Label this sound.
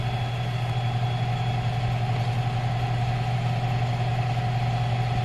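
blower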